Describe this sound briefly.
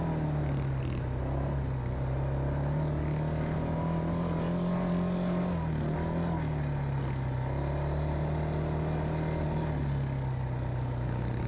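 ATV engine running under way, heard from the rider's seat, its note falling and rising again and again as the throttle is eased off and opened on a dirt trail.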